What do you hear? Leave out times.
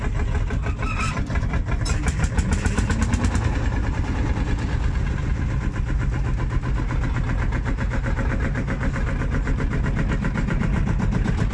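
Vintage Marshall tractors' single-cylinder diesel engines running, with a steady, regular beat.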